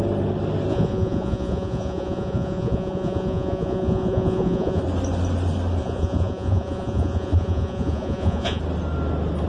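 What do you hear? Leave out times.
Cabin sound of a New Flyer XN40 city bus underway: its Cummins Westport L9N natural-gas engine and Allison B400R transmission running with a whine that slowly rises and falls in pitch.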